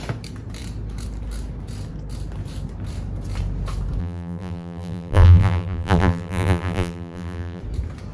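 Footsteps and small handling clicks of someone walking while carrying an airsoft rifle, with a loud thump about five and a half seconds in, followed by a few sharper clicks and knocks.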